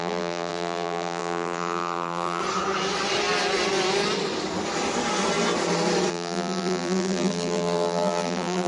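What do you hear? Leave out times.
Several racing kart engines running round a circuit at once, their pitches rising and falling over one another as the karts accelerate and slow through the track.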